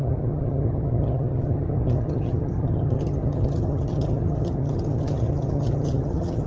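Steady low rumble of wind buffeting the microphone, with faint scattered ticks and scratches that become more frequent about halfway through.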